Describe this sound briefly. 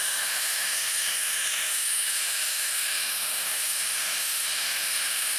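Model gas-turbine engine and rotors of a radio-controlled scale Bell 206B JetRanger III helicopter running: a steady high-pitched turbine whine over the rotor noise.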